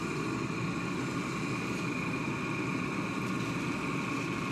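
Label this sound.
cookware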